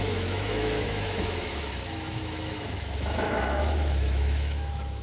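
Lifan X60 engine running as the car pulls away under load, with a brief, louder rattling burst about three and a half seconds in. The rattle comes from the exhaust pipe's heat shield, which has broken loose from the pipe at its solder joint.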